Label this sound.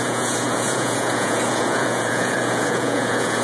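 machinery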